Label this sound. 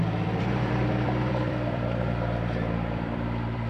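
ute engine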